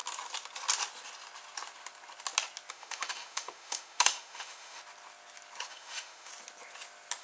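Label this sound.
plastic bottle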